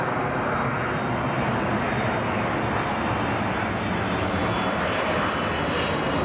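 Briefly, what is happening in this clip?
Jet airliner on approach to land.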